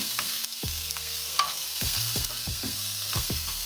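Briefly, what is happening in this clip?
Chopped onion and carrot sizzling in hot oil in a nonstick wok as they soften, stirred with a wooden spatula that knocks and scrapes against the pan many times.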